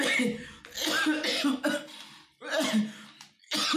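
A man talking in short phrases with brief pauses between them.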